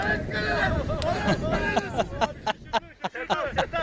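Players' voices calling out over a low rumble of wind on the microphone; in the second half, a quick run of sharp clicks and knocks.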